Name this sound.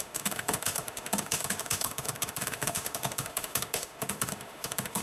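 typewriter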